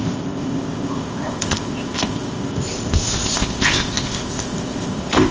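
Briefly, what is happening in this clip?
Foil trading-card booster pack wrappers crinkling as several packs are picked up and handled.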